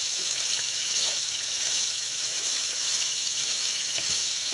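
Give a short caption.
Chicken and breadfruit curry sizzling steadily in a nonstick pan as a wooden spoon stirs it, with a few sharp knocks of the spoon against the pan.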